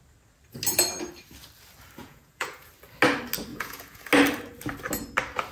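Metal clicks and scrapes of a socket wrench working the bar nuts on a chainsaw's side cover, tightening them down in several short bouts.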